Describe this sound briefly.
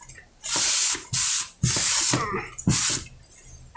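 A cloth rag rubbing and rustling in several short bursts as a small carburetor and the hands holding it are wiped off, with a few light knocks from the carburetor being handled.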